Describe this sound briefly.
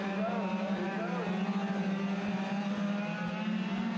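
A pack of quarter-scale radio-controlled oval race cars lapping together, their small two-stroke gas engines buzzing, with many overlapping pitches rising and falling as the cars pass and go round the turns.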